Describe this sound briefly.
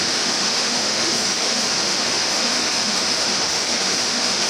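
Chocolate-coated wafer production line running: a steady, loud mechanical hum and hiss from its conveyor belts and enclosed cooling tunnel.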